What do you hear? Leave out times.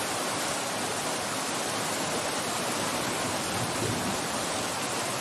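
Torrential rain pouring down in a storm: a dense, steady hiss of rain.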